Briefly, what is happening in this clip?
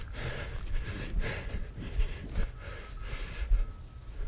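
A runner's steady footfalls and panting breath, with the radio direction-finding receiver's tone beeping on and off in short keyed dashes.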